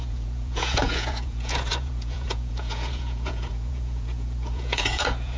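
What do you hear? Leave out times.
A few light knocks and rubs of small hand tools being handled and set down on a workbench.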